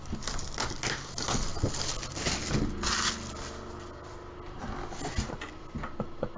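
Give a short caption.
Plastic shrink-wrap being ripped and crinkled off a cardboard box in a series of tears.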